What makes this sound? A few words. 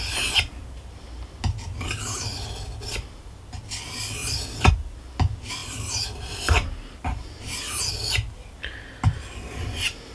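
whetstone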